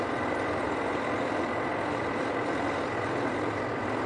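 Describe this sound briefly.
Metal lathe running steadily, with a constant high-pitched whine over the machine's noise, while a tool cuts grooves and a profile into the spinning metal workpiece.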